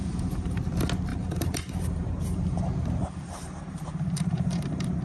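Scattered light clicks and taps of a carbon-fibre canard being handled and fitted against a car's front bumper, over a steady low hum.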